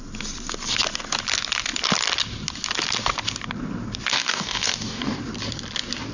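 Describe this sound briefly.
Clear plastic bag crinkling in the hands in bursts of crackles as a new shaft-seal part is taken out of it.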